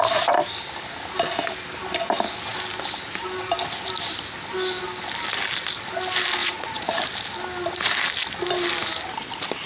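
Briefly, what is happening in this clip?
Hands mixing and squeezing a moist chopped-vegetable bolani filling on a tray: irregular squelching and rustling.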